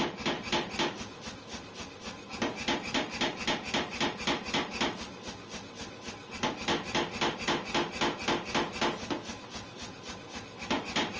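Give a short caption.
Power hammer forging a hot block of 4140 steel.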